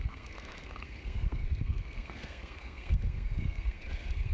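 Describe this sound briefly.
Spinning fishing reel being cranked to retrieve line, a steady whir with faint ticks, under irregular low rumbling buffets on the microphone.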